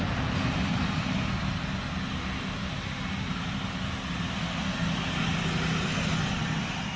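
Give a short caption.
Boeing 737-700 CFM56 jet engines running as the airliner rolls along the runway, a steady rumble and hiss that slowly eases off.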